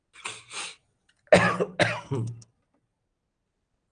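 A man coughing: two short breathy coughs, then about a second later two louder, fuller coughs.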